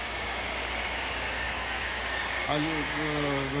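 Steady machinery noise with a low hum inside a tunnel under construction, even and unchanging, with no single knocks or strikes.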